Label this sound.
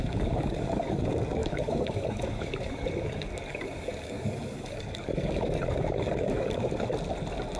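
scuba bubbles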